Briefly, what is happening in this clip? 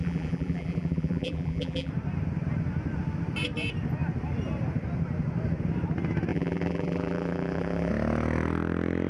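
A crowd of motorcycles and scooters running together at low speed in a procession, with horns tooting on and off and people's voices shouting over the engines.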